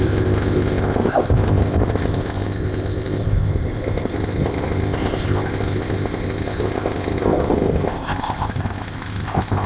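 Motorcycle engine running at road speed, its low hum mixed with a rushing of wind over the microphone.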